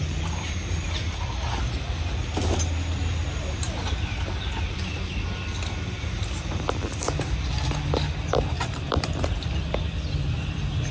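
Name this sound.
outdoor ambience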